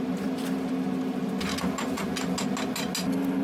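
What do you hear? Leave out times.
Light metallic clicks and rattles as an aluminium nut adapter is handled and turned on a ballscrew nut.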